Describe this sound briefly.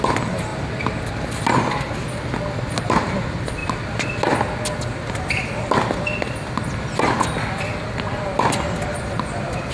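Tennis rally.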